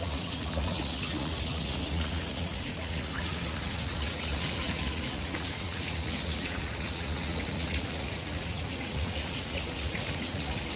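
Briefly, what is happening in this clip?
Small birds chirping.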